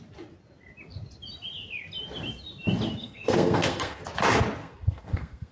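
A small bird chirps for about two seconds, then a series of loud scuffs and thumps follows: footsteps on a gritty concrete floor, loudest about three and a half and four and a half seconds in.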